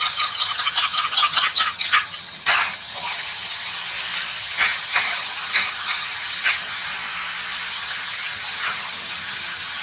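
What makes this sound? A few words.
frying pan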